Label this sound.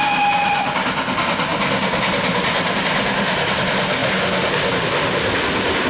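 steam train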